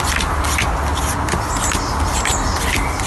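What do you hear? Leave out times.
Cards being dealt one at a time onto a cloth close-up mat: faint, irregular soft clicks and slaps as each card lands.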